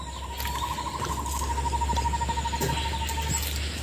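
A wild animal's rapid trilling call: an even, fast train of pulses at one steady pitch, starting about half a second in and stopping shortly before the end, with a few sharp ticks scattered through it.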